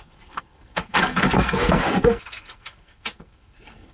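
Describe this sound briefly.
Irregular knocks, clanks and scrapes of metal tools and objects being picked up, set down and moved, with a few longer stretches of rattling and scraping.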